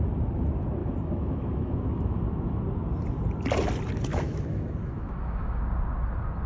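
A largemouth bass let go by hand into the river, a short burst of splashing about four seconds in as it hits the water and kicks away.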